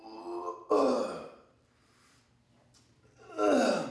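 A man's voiced exertion groans, "ooh"-like, as he pulls dumbbells back in a chest-supported row. There is one drawn-out, falling groan in the first second and a half, a quiet pause, and another near the end.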